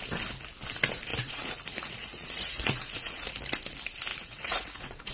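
Thin plastic wrapping around a rolled diamond-painting canvas crinkling as hands press and handle it, a run of irregular crackles.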